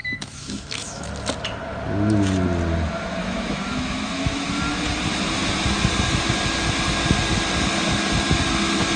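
RC charging case powering on: a quick falling run of beeps just after the start, then about one and a half seconds in its cooling fans spin up with a rising hum and settle into a steady whirring rush of air.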